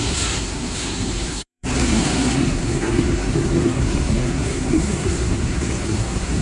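Steady factory-floor machinery rumble with hiss, typical of a glass-processing plant. It breaks off for an instant about two seconds in, then carries on with a steady low hum.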